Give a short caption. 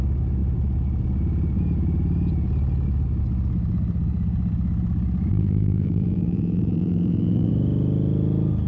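Harley-Davidson V-Rod Muscle's Revolution V-twin, with Vance & Hines slip-on mufflers and the catalytic converters removed, running at a steady cruise.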